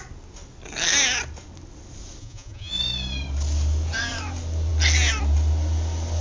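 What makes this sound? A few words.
cat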